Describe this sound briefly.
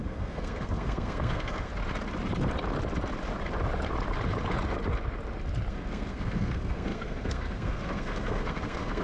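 Mountain bike riding down a rough, stony trail: wind buffets the camera microphone while the tyres crunch over loose stones and the bike rattles over the bumps.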